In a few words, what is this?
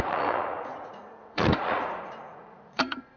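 rifle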